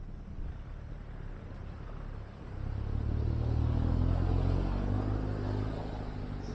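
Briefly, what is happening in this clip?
Off-road 4x4 engines revving in repeated rising and falling surges under load as they climb a muddy, rutted track.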